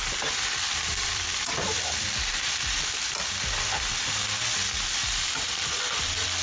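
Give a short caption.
Sliced grilled chicken, onions and green peppers sizzling steadily in a frying pan as they are stirred, with a few sharp clicks of the utensil against the pan.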